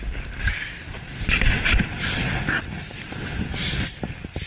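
Dog sled runners hissing and scraping over snow, with two sharp knocks about a second and a half and two seconds in as the sled tips over in a fall.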